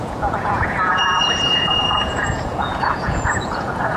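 Distant voices, with a single steady high-pitched tone lasting about a second, starting a little after a second in.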